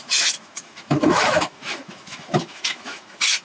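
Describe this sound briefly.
Clamps being handled and slotted into an overhead rack: an irregular run of short clicks, clatters and rubs of metal and plastic.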